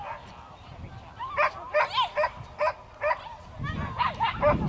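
Dog barking in a quick series of short, high barks, some sliding in pitch, about three a second, starting about one and a half seconds in.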